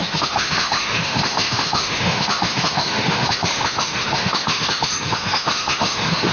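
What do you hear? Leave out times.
Covered goods wagons of a freight train rolling past close by, with steady rolling noise and a rapid stream of wheel clicks and knocks over the rail joints.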